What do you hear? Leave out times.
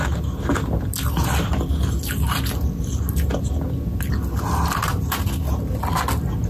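Ice being bitten and chewed close to the microphone: irregular crunches and crackles.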